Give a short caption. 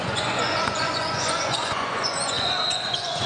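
Live sound of an indoor basketball game echoing in a large gym: a ball dribbling, short high sneaker squeaks on the hardwood, and steady chatter and calls from players and spectators.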